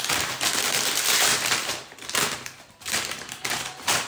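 Foil-lined crisp bag crinkling and crackling as it is handled and pulled open. It comes as a string of sharp crackles, loudest a little under one and a half seconds in.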